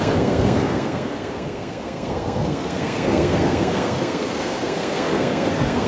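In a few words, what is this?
water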